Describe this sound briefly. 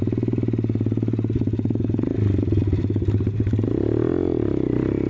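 Rusi KR Mini 110 cc pit bike's small single-cylinder four-stroke engine running steadily under way.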